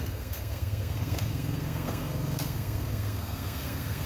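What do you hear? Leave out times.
A steady low engine-like rumble, with a few faint clicks and taps over it.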